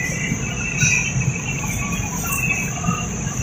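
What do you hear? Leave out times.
A hand kneading raw minced meat with garlic and spices in a steel bowl, soft squishing of the mince against the metal, under a steady high-pitched background hum with intermittent higher chirring.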